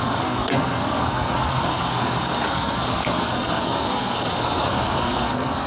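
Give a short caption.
A few sharp metallic clicks as a 24 mm socket on a breaker bar is fitted onto and worked on a power steering line fitting.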